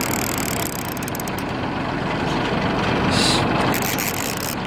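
Boat engine running steadily under a dense rush of sea and wind noise, with a brief hiss about three and a half seconds in.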